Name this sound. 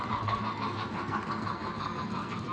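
model train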